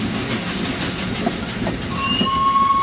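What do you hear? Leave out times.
Steam locomotive 60163 Tornado, a Peppercorn A1, running with its train, heard from a carriage close behind it: the steady noise of the train on the move, with wheels clattering over the rail joints.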